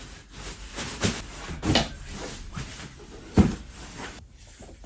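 Pillows and bedding being handled as a bed is made: soft rustles and light thumps, the loudest a single dull thump about three and a half seconds in.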